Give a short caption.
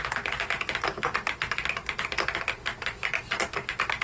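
Continuous fast typing on an EPOMAKER DynaTab 75 mechanical keyboard.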